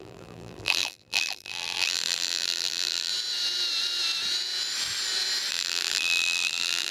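Power drill boring pivot holes through the 2x4 legs of a wooden stand: two short blips about a second in, then a steady high-pitched whine from about two seconds on, its pitch shifting slightly near the end.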